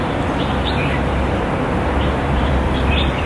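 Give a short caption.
Outdoor ambience.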